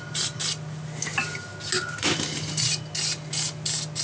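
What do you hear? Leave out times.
Short repeated hissing bursts of an aerosol lubricant sprayed into the cylinder of a seized air compressor pump, to free the stuck piston.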